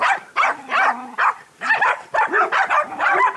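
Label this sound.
dog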